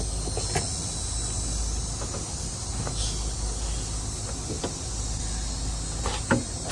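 Steady high buzzing of insects with a few faint clicks as the plastic oil filter housing cap is screwed down by hand, then a sharp metallic clatter near the end as a tool is picked up.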